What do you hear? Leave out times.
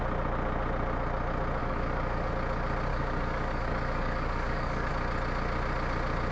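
An engine running steadily at idle.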